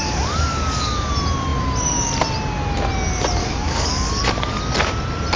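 Siren wailing, its pitch sweeping quickly up and then sinking slowly, twice, before climbing slowly again near the end, over a steady low rumble.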